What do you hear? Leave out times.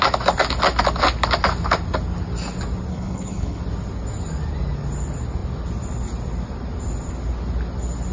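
Cat's claws scratching a corrugated cardboard scratcher.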